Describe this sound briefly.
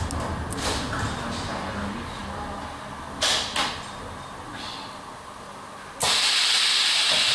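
1984 von Roll underground funicular car running in its tunnel and pulling into the upper station.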